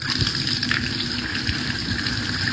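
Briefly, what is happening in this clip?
Water running into a chrome plughole.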